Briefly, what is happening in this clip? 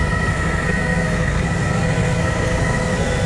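Helicopter cabin noise in flight: a steady low rotor and engine rumble with a constant high whine over it, heard from inside the cabin.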